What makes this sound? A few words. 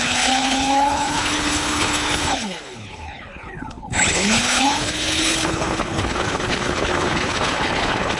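RC plane motor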